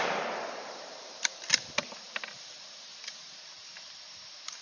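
The fading rolling echo of a Remington 770 .30-06 rifle shot, dying away over about the first second. It is followed by a quick series of sharp metallic clicks and clacks as the rifle's bolt is worked, with a couple more clicks near the end.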